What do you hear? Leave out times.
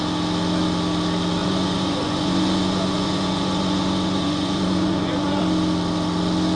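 Fire engine's engine idling.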